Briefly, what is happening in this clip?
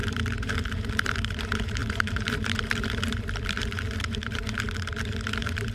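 Home-built rotating-arm test rig running near full speed: water rushing and churning around the arm-mounted GoPro as it sweeps through the test pool, over a steady motor hum and low rumble.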